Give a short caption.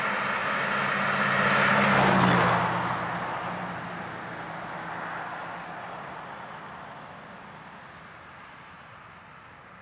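Cars passing one after another on a two-lane road.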